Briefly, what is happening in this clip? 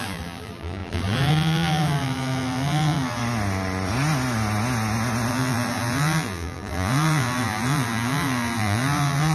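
Two-stroke chainsaw cutting through the trunk of a pine, its engine speed rising and falling as it bites.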